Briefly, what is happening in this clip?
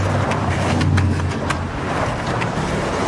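Outdoor traffic noise: a steady hiss of road noise with a low engine hum that rises and falls as vehicles pass.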